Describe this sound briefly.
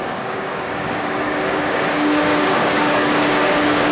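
SNCF BB 36015, a BB 36000-class electric locomotive, pulling away and passing close by.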